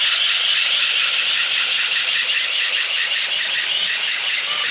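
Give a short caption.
Power tool working metal.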